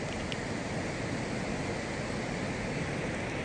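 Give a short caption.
River water rushing in a steady hiss.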